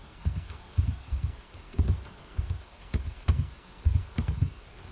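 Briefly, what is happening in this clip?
Typing on a computer keyboard.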